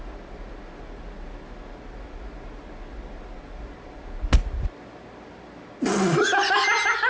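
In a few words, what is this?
laughter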